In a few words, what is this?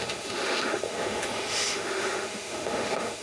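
camera handling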